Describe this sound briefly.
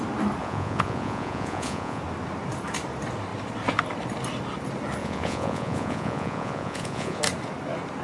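A police K9 dog on a leash making small sounds, with scattered sharp clicks and low voices in the background.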